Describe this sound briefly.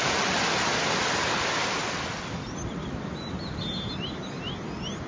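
Ocean waves washing up a sandy beach, with wind rumbling on the microphone.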